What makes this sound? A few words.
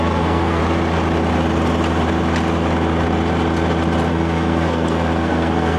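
tractor engine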